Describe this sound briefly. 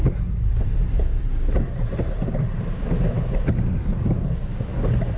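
Cabin noise of a moving transit bus: a steady low engine and road rumble with frequent small rattles and knocks.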